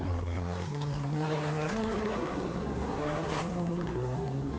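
A car engine and exhaust running loud and close, the pitch wavering as it is revved and sliding down near the end.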